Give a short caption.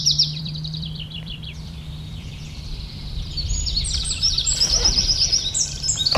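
Small songbirds singing in several bursts of rapid, high trills.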